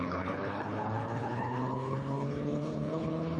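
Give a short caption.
Ford Focus RS Mk1's turbocharged four-cylinder engine revving up and dropping back over and over as the car is driven hard, with short tyre squeals several times.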